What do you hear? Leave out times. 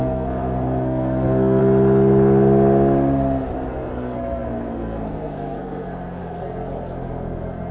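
A Zontes U1 125's single-cylinder engine and stock exhaust, heard on board under way.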